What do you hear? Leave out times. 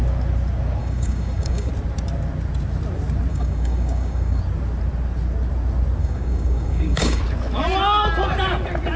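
Low rumble of wind buffeting the microphone outdoors.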